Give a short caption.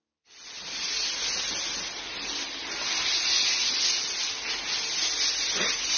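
Water from a hose spraying onto a horse being washed down.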